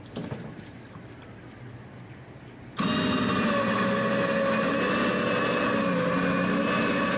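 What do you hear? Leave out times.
Cordless drill spinning a reamer at high speed through a valve bore in a 4L60E cast-aluminium transmission valve body.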